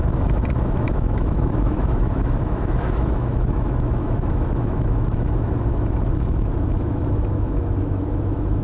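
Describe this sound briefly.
Steady car driving noise: engine and tyres on the road making a continuous low rumble, with a few short hisses.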